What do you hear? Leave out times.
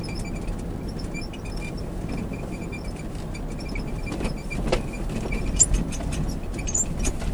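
Lexus GX460 driving over rutted beach sand, heard from inside the cabin: a steady low rumble from engine and tyres, with frequent small rattles, clicks and squeaks from the body and interior as it rides over the bumps.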